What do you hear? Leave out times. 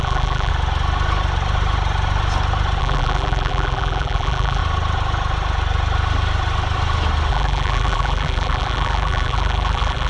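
Motorcycle engine running steadily at low speed, heard from a camera on the bike.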